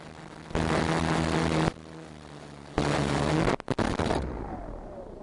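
F450 quadcopter's motors and propellers: a steady multi-tone hum with two loud throttle bursts of hum and rushing air, the second bending down in pitch. After that the motors spin down in the grass with a falling whine that fades out.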